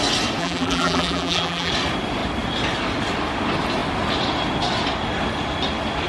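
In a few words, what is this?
freight train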